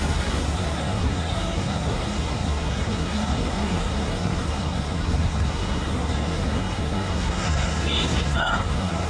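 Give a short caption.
Steady low drone of a bus engine and road noise, heard from inside the cab of an AC sleeper coach cruising on a highway.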